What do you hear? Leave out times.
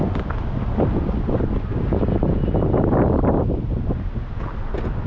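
Wind buffeting the microphone: a rough, rumbling noise that swells and falls in uneven gusts, with a few faint clicks.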